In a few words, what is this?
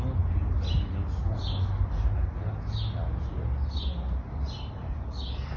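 bird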